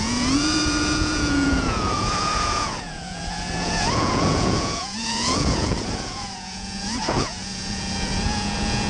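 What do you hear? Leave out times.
FPV quadcopter's brushless motors and propellers whining, the pitch gliding up and down with the throttle and dropping away several times as the throttle is chopped.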